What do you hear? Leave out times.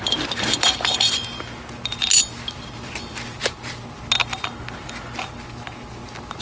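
Metal clinking and tapping as a lawn tractor's mower-deck blade spindle and its pressed-steel pulley are handled and worked, some knocks ringing briefly.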